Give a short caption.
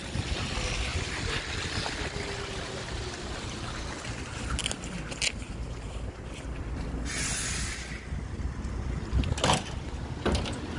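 City buses idling at a stop with a steady low engine rumble.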